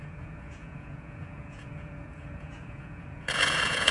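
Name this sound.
spirit box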